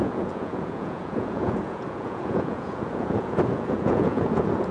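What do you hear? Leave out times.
Leonardo AW109SP GrandNew twin-turbine helicopter flying past.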